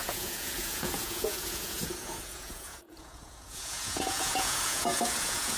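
Tap water running onto boiled pork pieces in a plastic colander in a sink, with a few knocks and rattles as the colander is handled. The water sound drops out briefly about two and a half seconds in, then the steady rush returns.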